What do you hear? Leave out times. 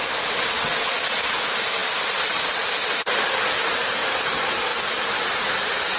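Model train running on its track loop: a steady whir and rush of wheels on rails and electric motor with a faint steady tone.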